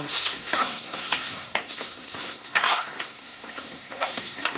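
Wooden spatula scraping and stirring whole spices (fenugreek seeds, black peppercorns and freshly added cumin) being roasted in a little oil in a nonstick kadai, with a light sizzle under irregular scraping strokes.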